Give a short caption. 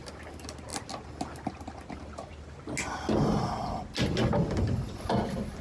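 Handling noise close to the microphone: scattered faint clicks.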